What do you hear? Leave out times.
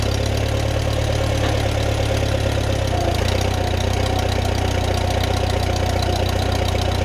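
The 1959 Case 300B (311B) tractor's four-cylinder gas engine running steadily, its note shifting slightly a few times.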